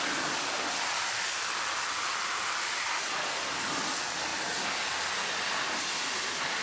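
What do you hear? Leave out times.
High-pressure water jet from an Akron severe duty monitor hissing steadily and splashing against a bulldozer's steel tracks as it washes off mud.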